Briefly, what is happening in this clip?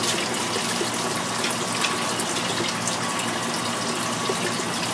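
Water trickling and splashing steadily into a garden fish pond.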